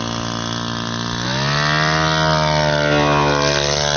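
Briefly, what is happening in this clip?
Magnum .80 glow engine of a radio-controlled aerobatic model plane running in flight, its pitch rising and falling as the throttle is worked.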